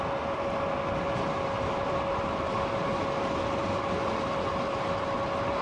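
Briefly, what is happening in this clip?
Road traffic: motor vehicles passing.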